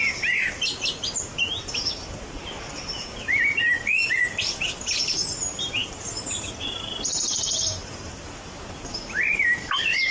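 Songbirds chirping and calling in several short bouts of high, sweeping notes, with a rapid buzzy trill about seven and a half seconds in.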